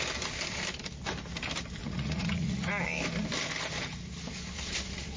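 A plastic carry-out bag and the paper bags inside it rustling and crinkling as takeout food is unpacked by hand, with a brief voice sound about two and a half seconds in.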